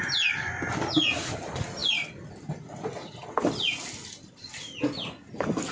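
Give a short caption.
Chickens calling.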